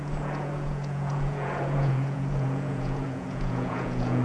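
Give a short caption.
A distant engine droning steadily.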